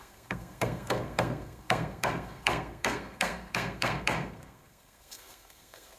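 Claw hammer driving a nail through a thick felt sheet into a wooden shed wall: about a dozen steady blows, roughly three a second, that stop a little past halfway.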